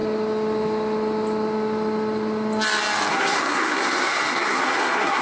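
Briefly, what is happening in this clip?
Woodworking jointer running idle with a steady hum.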